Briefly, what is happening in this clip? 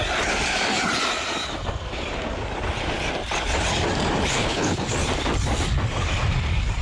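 Large RC buggy driving hard across loose gravel and sand, its tires churning and spraying grit in swells as it speeds up and turns, with wind noise on the microphone.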